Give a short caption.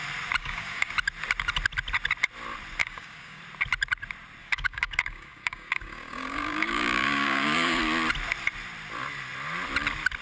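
Honda CRF250R's single-cylinder four-stroke engine being ridden hard on a motocross track, its pitch rising and falling over and over as the rider revs through the gears. Short sharp knocks come throughout as the bike hits bumps.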